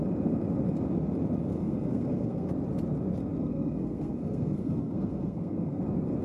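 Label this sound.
jet engine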